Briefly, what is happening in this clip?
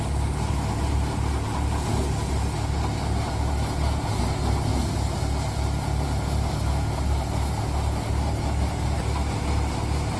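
Tractor's diesel engine running steadily with an even, pulsing low rumble, powering a five-fan paddy thresher.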